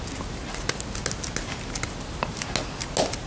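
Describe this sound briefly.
Hands handling a small crafting item at a desk.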